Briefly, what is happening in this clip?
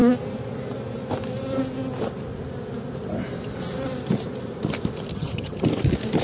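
Honey bees buzzing around the hives, with single bees now and then flying close past in a wavering hum.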